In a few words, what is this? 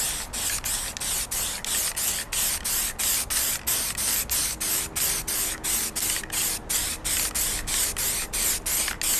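spray can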